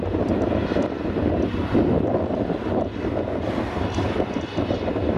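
Claas Jaguar self-propelled forage harvester running steadily under load, chopping grass and blowing it into a trailer, with the tractor pulling the trailer running alongside.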